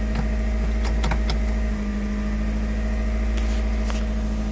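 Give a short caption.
Mazda B6T 1.6-litre turbocharged DOHC four-cylinder in a Ford Laser TX3 idling fast and steadily at about 2,000 rpm, on a cold start after about eight months unused.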